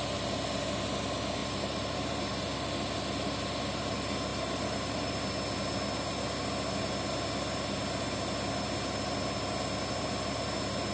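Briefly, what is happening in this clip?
Gorenje SensoCare WA974 front-loading washing machine on its 1400 rpm spin, the drum turning at a steady high speed: a constant whine over a rush of air and water.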